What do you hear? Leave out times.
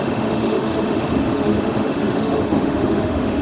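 Countertop blender running steadily at full speed, blending chunks of mango and other fruit into a smoothie.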